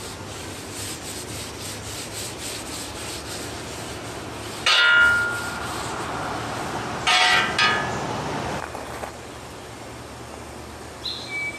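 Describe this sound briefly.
Birds singing: runs of quick falling whistled notes in short series.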